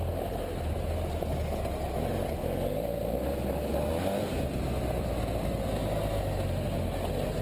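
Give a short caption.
BMW F 800 GS parallel-twin engine running steadily under way on a gravel track, with a broad rush of wind and tyre noise over it.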